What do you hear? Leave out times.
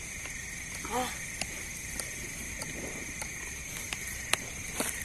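A steady chorus of night insects trilling at two high pitches, with faint scattered crackles from the charcoal fire under the grilling fish. A few short voices come and go.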